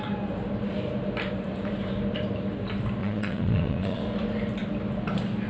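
Eating sounds while a meal of rice is eaten by hand: faint scattered clicks of chewing and of fingers working the food on the plate, over a steady low hum.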